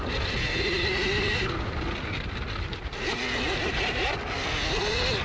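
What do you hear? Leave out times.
Husqvarna EE 5 electric minibike being ridden: its motor whines, rising and falling in pitch many times as the throttle is worked, with a higher whine that cuts in and out. A steady low rumble of wind and terrain runs underneath.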